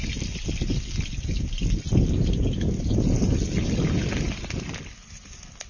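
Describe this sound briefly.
Potato chunks frying in hot oil in a metal kadai: a loud, steady sizzle with crackling spatters as pieces drop into the oil.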